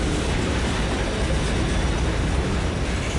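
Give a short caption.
Autorack freight cars rolling past close by: a steady rumble of steel wheels on the rails, with clickety-clack over the joints and wheel squeal now and then.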